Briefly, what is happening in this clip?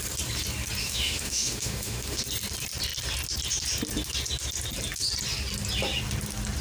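Eggplant slices shallow-frying in a little oil, sizzling and crackling steadily with many small pops as more slices are added to the pan.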